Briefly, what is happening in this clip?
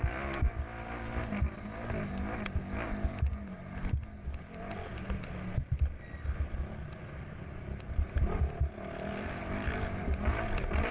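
Honda 450R's single-cylinder four-stroke engine revving up and down under hard riding, heard from a camera mounted on the machine, with frequent knocks and rattles as it is ridden over rough, rocky ground.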